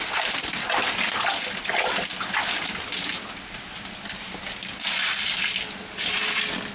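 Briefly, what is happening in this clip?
Farm animals in a pen eating feed tipped out of a basin.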